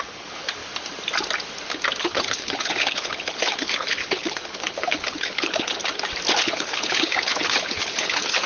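Soy sauce being poured in a trickling stream into a pot of braising liquid, splashing and crackling. It grows louder about two seconds in and eases off near the end.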